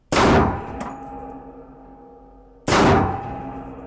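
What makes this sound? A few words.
rifle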